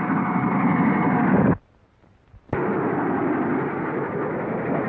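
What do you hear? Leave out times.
Train rushing past at speed: a dense, steady rushing noise.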